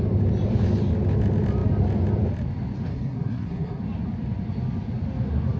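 Passenger train running on the rails, heard from aboard: a steady low rumble of the carriage, easing somewhat about two and a half seconds in, with passengers' voices in the background.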